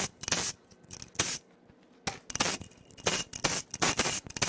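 Ratchet clicking in short strokes, about two or three a second with a brief pause near the middle, as the 13 mm bolts holding the upper oil pan of a 3.6L Pentastar V6 are loosened.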